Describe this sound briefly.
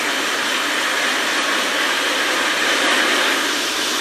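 EC135 medical helicopter's turbine engines running on the ground with its rotor turning.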